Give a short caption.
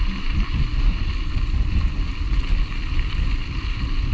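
Steady wind noise on the microphone and low rumble and rattle from a mountain bike rolling fast over a gravel road.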